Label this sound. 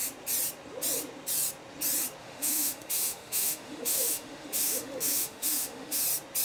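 spray can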